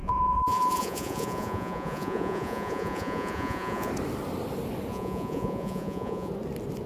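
A 1 kHz test-tone beep lasting under a second, laid in with a TV colour-bar transition. It cuts to steady outdoor noise of distant traffic and wind, with faint clicks of walking.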